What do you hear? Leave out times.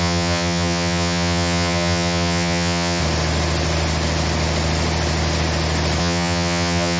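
Large sawmill band saw running steadily with a deep hum as it saws through a trembesi (rain tree) log.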